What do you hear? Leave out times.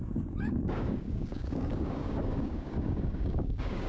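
Heavy wind rumble on a moving camera's microphone while skiing alongside running dogs.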